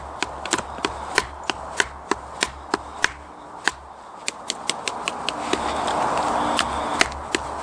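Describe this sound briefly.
Wooden baton knocking on the spine of a knife to split a branch with a resinous fatwood core.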